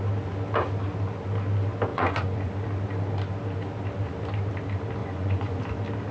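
Kittens chewing and licking at a dead newborn rabbit: faint, irregular small clicks and ticks. There is a sharper click about half a second in and a close pair of louder clicks a little later, over a steady low hum.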